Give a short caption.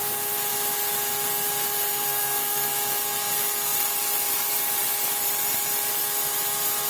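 Simoniz 1800 PSI / 1.4 GPM electric pressure washer running steadily: the motor and pump give a constant hum while the high-pressure water jet hisses against concrete.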